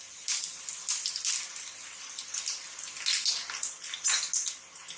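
Hot oil sizzling and crackling in a non-stick frying pan as squares of wheat-flour and potato dough shallow-fry, with irregular sharp pops and spatters.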